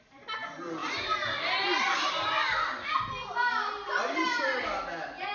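A roomful of children talking and calling out all at once, starting after a short lull about half a second in.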